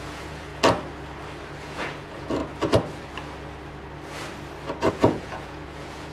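Steel bench chisel cutting into oak: a sharp crack about half a second in, then two short clusters of crunching cuts as the edge pares the wood fibres.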